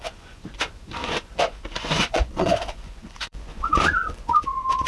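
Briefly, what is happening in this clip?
Repeated scrapes and knocks of a drywall knife working hot mud against a hawk and into the wall's metal mesh.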